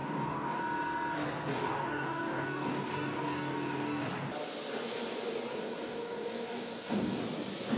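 Heavy-industry shop machinery running: a steady mechanical hum with several tones for about five seconds, then an abrupt change to a loud, even hiss with a couple of knocks near the end.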